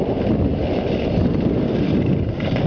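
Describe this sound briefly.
Wind buffeting a GoPro action camera's microphone with the hiss and scrape of skis running over firm snow during a downhill run.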